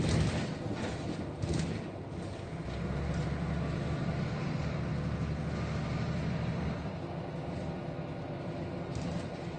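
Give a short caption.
Van Hool AG300 articulated bus heard from on board.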